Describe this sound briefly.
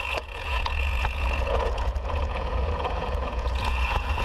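Mountain bike being ridden down a dirt singletrack, heard from a camera on the rider: wind rumbling on the microphone, with tyres rolling over dirt, a steady whir, and the bike rattling.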